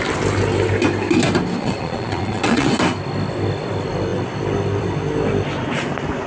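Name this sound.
ladle and wok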